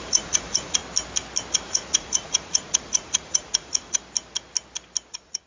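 Rapid, even clock-like ticking, about five ticks a second, growing fainter and stopping shortly before the end.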